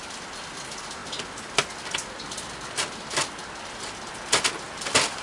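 Frost-covered plastic sheeting crackling and crinkling under a cat's paws as it walks across it: scattered sharp crackles that come faster and louder near the end.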